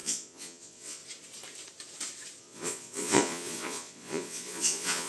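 Handling noise as clips and gear are packed into a 40-litre dry bag: a few light clicks, then rustling of the stiff bag fabric and knocks from about three seconds in, the loudest a single sharp knock.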